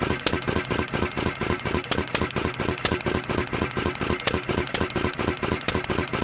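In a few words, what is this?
stationary engine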